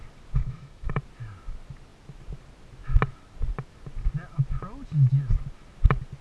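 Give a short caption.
Footsteps on granite talus.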